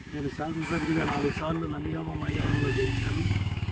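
A vehicle engine starts running a little past halfway in, a steady low hum that carries on under a man's speech.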